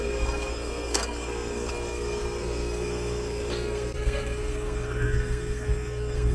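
A steady low hum with a few held steady tones and a faint click about half a second in.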